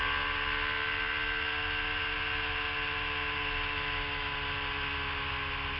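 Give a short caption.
Sport motorcycle engine running at fairly steady revs through a series of bends, its note easing down and rising again a few times, with wind and road rumble underneath.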